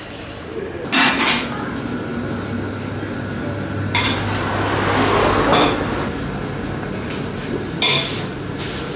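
Dishes and cutlery clattering in a fast-food shop: several sharp clinks and knocks a few seconds apart over a steady hum.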